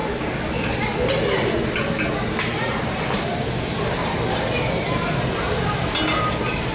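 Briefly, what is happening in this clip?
Sliced vegetables sizzling on a steel teppanyaki griddle.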